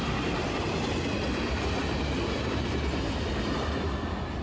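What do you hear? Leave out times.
Freight train flatcars loaded with concrete blocks rolling past close by: a steady rumble and clatter of steel wheels on the rails.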